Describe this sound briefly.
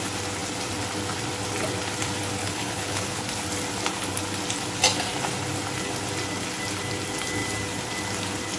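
Sliced onions sizzling in hot oil in a kadhai while a metal spatula stirs them, scraping and knocking against the pan.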